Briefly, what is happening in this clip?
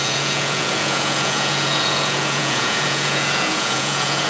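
Homemade belt sander driven by a sewing-machine motor starts up and runs with a knife blade pressed against the abrasive belt: a steady motor hum under loud grinding hiss as scale is cleaned off a freshly hardened blade.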